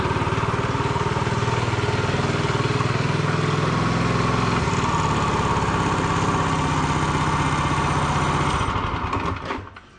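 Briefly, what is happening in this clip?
Minibike's Predator 212 single-cylinder four-stroke engine, governor removed, running steadily.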